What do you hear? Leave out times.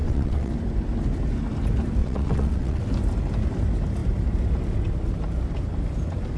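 Road noise inside a car driving on an unpaved dirt road: a steady low rumble of the tyres and engine, with a few brief knocks and rattles from the rough surface.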